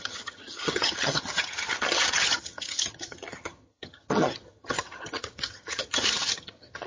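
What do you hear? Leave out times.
Clear plastic shrink wrap being torn off a trading card box and crumpled in the hands: an irregular crackling and crinkling that comes and goes in short spells.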